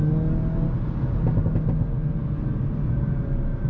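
Hyundai Kona N's 2.0-litre turbocharged four-cylinder engine and road noise heard inside the cabin while driving at speed. The engine note rises gently in the first second, then holds steady.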